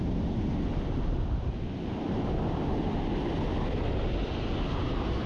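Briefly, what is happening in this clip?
Ocean surf breaking and washing up the shore, a steady rushing noise, with wind buffeting the microphone.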